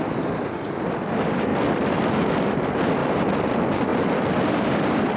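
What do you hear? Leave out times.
English Electric 12SVT diesel engine of a BR Class 31 (Brush Type 2) locomotive running, heard through heavy wind buffeting on the microphone.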